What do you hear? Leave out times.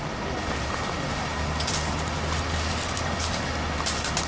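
Dry fallen leaves crackling in scattered sharp ticks as a sika deer lying in them shifts and grooms its flank.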